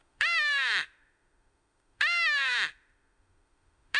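Crow-call turkey locator blown three times: three loud, harsh caws about two seconds apart, each dropping in pitch. It is a locator call meant to draw a gobble from turkeys.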